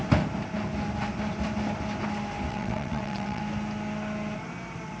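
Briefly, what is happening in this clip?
Rear-loader garbage truck's hydraulic compactor running with a steady mechanical hum while it crushes household goods.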